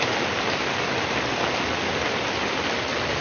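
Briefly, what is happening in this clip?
Heavy rain falling steadily on leaves and a roof: a dense, even hiss of drops with no let-up.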